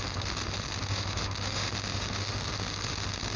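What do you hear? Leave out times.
Steady running noise of a vehicle driving on a gravel dirt road: tyre and wind noise over a low engine hum, with small rattles and ticks throughout.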